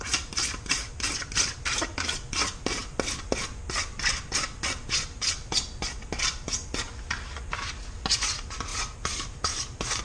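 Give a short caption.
Hand rasp scraping a white deer ear liner in quick, even back-and-forth strokes, shaping the liner to fit the ear.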